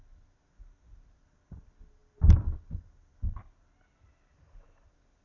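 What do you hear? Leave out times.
A dancer's feet thudding on a wooden floor: irregular thumps from steps, turns and landings.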